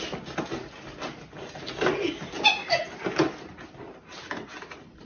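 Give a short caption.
Pet-food packaging being opened and handled at a table: paper and cardboard rustling and crinkling, with scattered sharp clicks and taps.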